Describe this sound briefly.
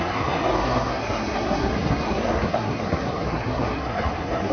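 Sea waves breaking and washing over shore rocks, a steady surf wash, with wind buffeting the microphone in low gusts.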